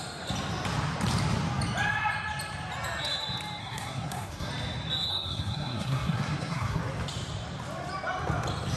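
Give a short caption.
Indoor volleyball play in a large echoing hall: balls struck and bouncing on the court amid players' voices and calls from several courts, with a few short high squeaks.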